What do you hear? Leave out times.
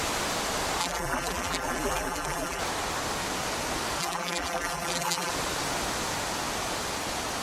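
Forest ambience.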